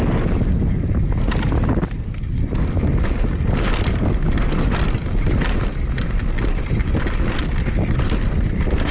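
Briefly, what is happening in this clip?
Wind rushing loudly over the microphone of a helmet camera on a downhill mountain bike at speed, with tyres rolling over gravel and dirt and frequent knocks and rattles from the bike over rough trail.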